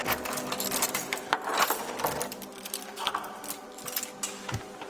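Keys jangling with quick metallic clicks at a door lock as an apartment door is unlocked, the rattling thickest in the first couple of seconds and thinning out after.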